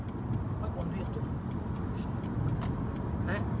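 Steady low rumble of a car's road and engine noise heard from inside the cabin while driving.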